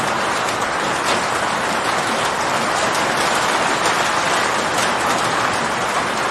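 Steady rain falling on a roof: a continuous, even hiss with a few faint individual drops standing out now and then.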